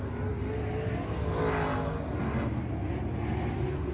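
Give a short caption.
Pack of dirt-track race cars running flat out around the oval, engines at full throttle, the sound swelling several times as cars pass close by.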